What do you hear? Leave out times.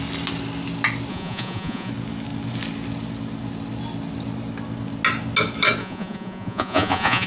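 Hot oil sizzling faintly in a frying pan just after the burner is turned off, with clinks and scrapes of a spatula against the pan and plate as fried eggs are lifted out.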